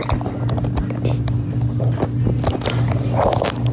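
Handling noise from a phone moved about close to the microphone: scattered clicks and short rustles, with a louder rustle about three and a half seconds in, over a steady low hum.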